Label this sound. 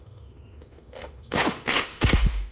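hand tools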